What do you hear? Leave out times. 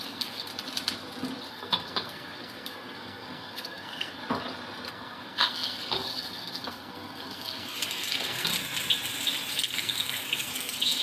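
Egg frying in hot oil in a steel wok: steady sizzling, with a metal spatula scraping and tapping against the wok.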